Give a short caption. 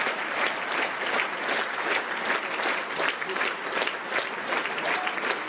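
Large theatre audience applauding a ballet curtain call.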